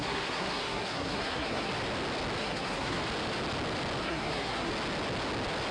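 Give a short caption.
Edge Marine Velocity LS 21-foot jet boat running at speed, heard from on board: a steady, loud rush of wind on the microphone and water against the hull, with the engine and jet drive underneath and no clear engine tone.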